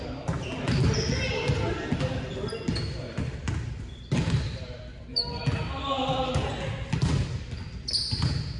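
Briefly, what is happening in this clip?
Volleyball being played in a gym: repeated sharp slaps of hands and forearms on the ball and the ball hitting the floor, among players' voices, echoing in the large hall.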